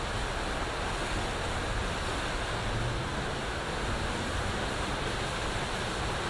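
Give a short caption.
Partly frozen waterfall: water pouring over icy rocks with a steady, even rush.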